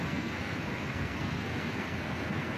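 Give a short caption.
Steady roar of ocean surf and wind, an even rushing noise with no breaks, with gusts rumbling on the microphone.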